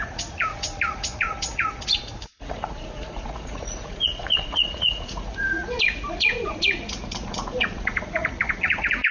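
Small birds chirping: a run of quick falling chirps, later a few short repeated notes, then a fast, speeding-up string of short calls near the end.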